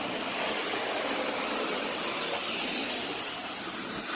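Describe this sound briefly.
Carpet-cleaning extraction wand's vacuum drawing air and water through its head as it is pulled across the carpet.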